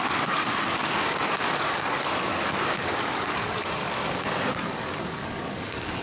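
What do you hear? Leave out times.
N-gauge model train, a TOMIX Odakyu 50000 series VSE, running along its track: a steady hiss from the motor and wheels with sharp, irregular clicks from the wheels crossing rail joints, gradually getting quieter.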